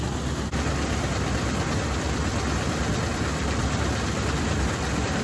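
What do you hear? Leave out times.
Combine harvester's engine running steadily as its unloading auger pours threshed wheat grain out of the spout, a continuous low hum under an even rushing noise.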